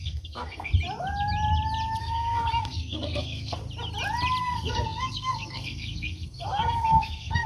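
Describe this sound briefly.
Domestic chickens calling while they feed.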